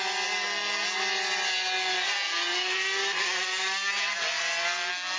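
MotoGP racing motorcycles running hard past, their engines rising in pitch through each gear and dropping back at each change, with more than one engine heard at once.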